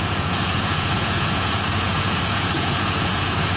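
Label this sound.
laptop parts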